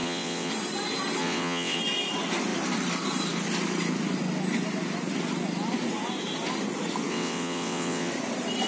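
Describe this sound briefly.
Steady rumble of a turning carousel platform carrying ride-on toy cars.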